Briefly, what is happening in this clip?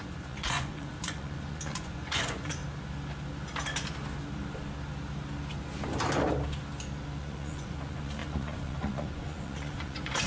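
Scattered metal clicks and knocks from hand tools and a floor jack being handled under a car.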